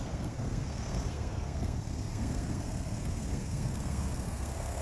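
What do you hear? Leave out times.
Cessna 172 engine running at low power with airflow rushing past an exterior camera, a steady low drone through the flare and touchdown on a grass strip.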